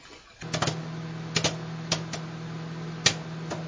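Channel intro sting: a steady low hum sets in about half a second in, with sharp clicks or hits over it every half second to a second.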